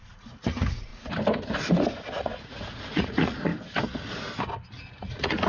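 Ribbed rubber accessory belt being slipped off the engine's pulleys by hand, with irregular light knocks and rubbing.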